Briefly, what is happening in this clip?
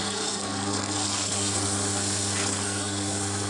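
Drill press motor running steadily with a low hum, spinning a small steel part held in its chuck.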